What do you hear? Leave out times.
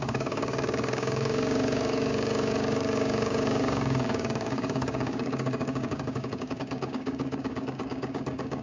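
Small model spool-valve engine running fast with a rapid, even beat.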